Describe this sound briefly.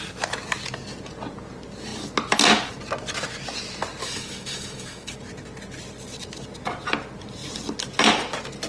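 Card stock being folded along its score lines and creased with a bone folder: a few short, sharp paper scrapes and rustles.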